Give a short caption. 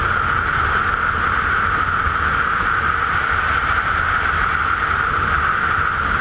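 Steady rush of freefall wind buffeting the camera's microphone during a tandem skydive, an even loud noise with a low rumble underneath.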